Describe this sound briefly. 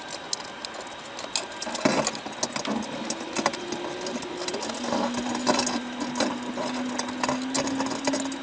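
Underwater sound inside a baited crab trap: constant crackling and ticking.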